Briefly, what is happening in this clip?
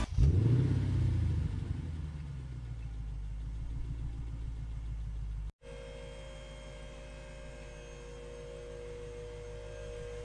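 Lexus GS F's 5.0-litre V8 idling through an aftermarket cat-back exhaust: a steady low rumble.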